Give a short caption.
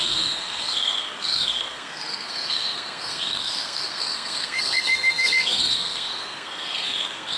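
Several small birds chirping busily.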